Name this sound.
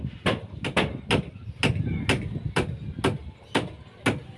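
hammer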